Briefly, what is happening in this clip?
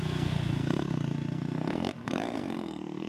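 Racing ATV engines revving hard as quads pass one after another, the pitch repeatedly climbing and dropping with throttle and gear changes.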